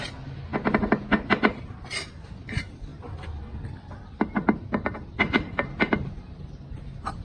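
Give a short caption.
Steel bricklaying trowel tapping hollow clay bricks down into their mortar bed: quick runs of sharp, ringing taps in three bursts, with scattered single knocks and scrapes between.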